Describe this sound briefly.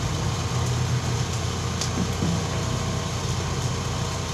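A steady low engine hum from nearby machinery.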